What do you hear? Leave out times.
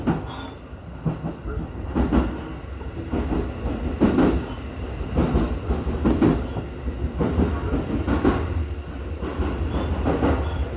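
Electric commuter train running between stations: steel wheels clicking irregularly over rail joints above a steady rumble.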